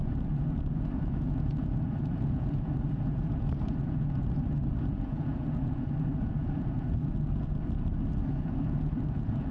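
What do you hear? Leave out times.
Road bike tyres rolling over the road, a steady hum and rush that keeps on without a break.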